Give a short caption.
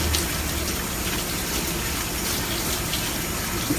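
Tap water running steadily from a faucet onto a plastic cutting board as squid is rinsed and rubbed clean by hand. A few brief knocks come through.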